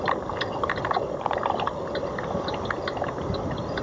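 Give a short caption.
Wind buffeting a GoPro's microphone on a moving Citi Bike, mixed with a steady run of small rattles and clicks from the bike as it rolls over the road.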